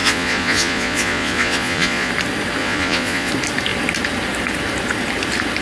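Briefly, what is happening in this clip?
A cat eating a soft, wet jelly treat from a small ceramic dish, with wet licking and chewing clicks throughout.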